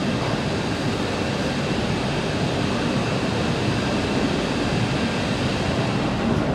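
CNC multi-spindle boring machine running amid the steady noise of woodworking machinery: a constant loud roar with a faint high whine.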